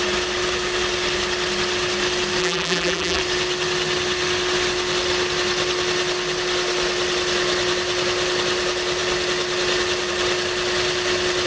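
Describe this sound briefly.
Cordless drill running steadily as its bit grinds into a glass kombucha bottle, with water from a hose nozzle pouring over the cut to cool it. A steady motor whine over the hiss and splash of the water.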